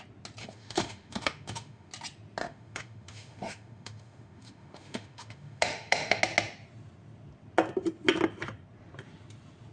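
A plastic spatula scraping and tapping inside the clear plastic bowl of an electric food chopper, pushing minced garlic down from the sides: a run of light clicks and scrapes, with two louder, pitched scraping squeals about five and a half and seven and a half seconds in.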